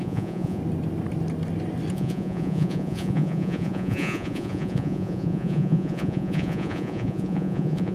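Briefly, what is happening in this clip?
Airbus A340-300 cabin noise while taxiing: a steady low rumble of the engines and airflow heard inside the cabin.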